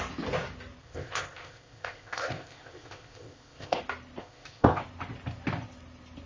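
Scattered clicks, knocks and rustling as a screwdriver set is fetched and handled, the sharpest knock about five seconds in, over a faint steady hum.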